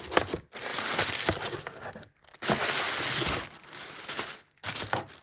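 Tissue paper crinkling and rustling as it is folded back inside a cardboard box, in three long bursts, then a few sharp crackles near the end.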